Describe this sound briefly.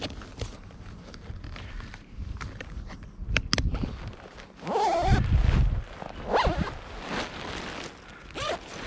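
Wingsuit fabric and zippers rustling and scraping close to the microphone, with scattered clicks, and gusts of wind buffeting the microphone.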